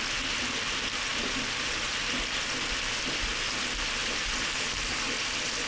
Sound effects > Objects / House appliances
Diced potatoes being shallow fried in oil which doesn't sound too aggresive